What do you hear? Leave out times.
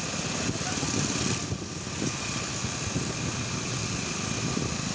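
Steady street traffic heard from a moving vehicle: motorcycle engines running, with a continuous low road rumble.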